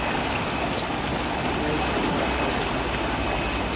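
Water churning and splashing as large fish crowded in a seine net thrash in shallow pond water.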